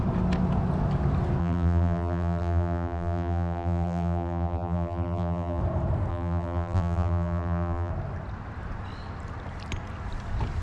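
A boat motor running with a steady low hum and water noise, dropping back about eight seconds in.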